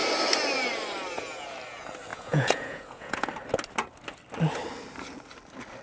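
Small electric air-mattress pump switched off once the mattress is empty, its motor winding down with a falling whine over about a second and a half. Then a few scattered clicks and knocks as the pump is handled.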